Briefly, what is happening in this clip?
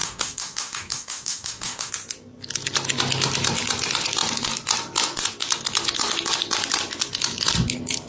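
Small metal massage tools, a pin and a pen, clicked and tapped together close to the microphone.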